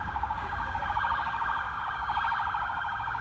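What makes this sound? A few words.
siren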